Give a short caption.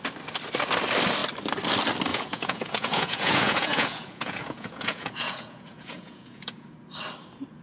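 Rustling, clicks and knocks of a person getting into a car's driver's seat and settling in, clothing brushing the leather seat and things being handled.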